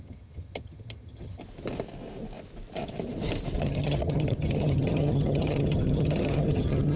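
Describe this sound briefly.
LS6 glider launching, heard from inside the cockpit.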